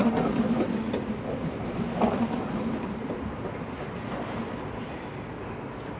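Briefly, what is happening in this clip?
Electric passenger train rolling through station pointwork.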